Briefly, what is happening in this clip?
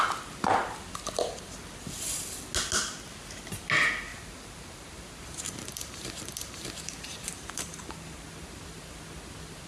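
Sharp plastic clicks and short rattles of small containers being handled and opened: a pink plastic pot and a glitter nail-polish bottle with a screw cap.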